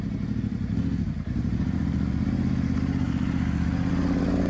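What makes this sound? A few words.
motorcycle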